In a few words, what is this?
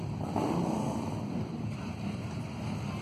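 motorcycle engine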